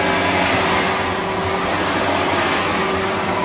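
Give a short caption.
Sebo X1 upright vacuum cleaner running on carpet.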